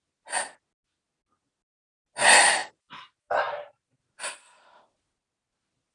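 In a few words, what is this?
breathing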